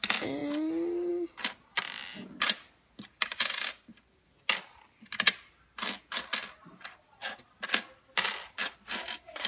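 Pennies clicking and clinking against one another and a wooden tabletop as a hand spreads and sorts them, in quick irregular taps.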